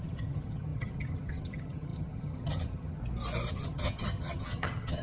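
Sauce bubbling in a cast-iron skillet with small pops, then a wire whisk stirring cornstarch slurry into it, sloshing liquid and clattering against the pan, loudest in the last two seconds as the sauce thickens.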